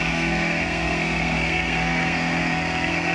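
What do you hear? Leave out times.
Onboard engine of a Formula Junior single-seater racing car pulling hard.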